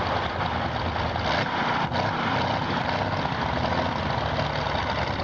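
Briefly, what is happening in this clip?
V12 Continental tank engine of a modified pulling tractor running steadily, an even low rumble with no revving up or down.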